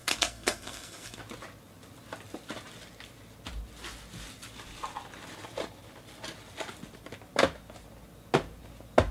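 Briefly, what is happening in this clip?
Plastic wrap and foil trading-card packs crinkling as they are handled and unwrapped, with scattered light clicks and taps.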